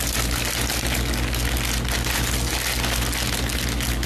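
Thin clear plastic bag crinkling and rustling as hands pull it open over a bowl of food, in a continuous run of crackles, with a steady low hum underneath.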